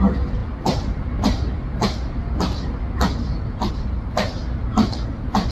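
Heavy battle ropes slapping the concrete floor in a steady rhythm, a little under two slaps a second.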